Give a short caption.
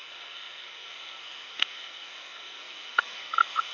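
Steady hiss with no engine rumble, broken by a few brief, sharp high chirps or clicks.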